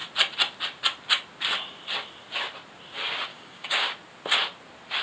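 A hand brush scrubbing through the wet fur of a soaked beaver hide, at first in quick short strokes about five a second, then in slower, longer strokes about every half second.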